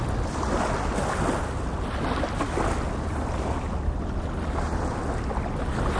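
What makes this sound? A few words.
waves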